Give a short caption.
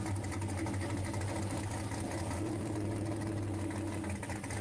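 Modified V8 engine of a first-generation Chevrolet Camaro SS idling steadily.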